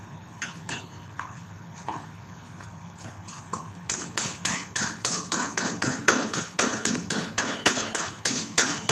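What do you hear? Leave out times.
Meat cleaver chopping a skinned black chicken on a plastic cutting board.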